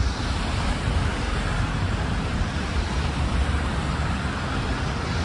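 Steady road-traffic noise: a low rumble with an even hiss over it and no breaks.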